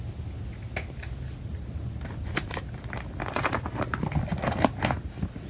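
Plastic binder sleeve pages crinkling and crackling faintly as a page is turned, a run of quick soft crackles from about two seconds in until near the end.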